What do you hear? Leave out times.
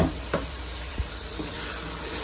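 Chicken and masala gravy sizzling steadily in an aluminium karahi.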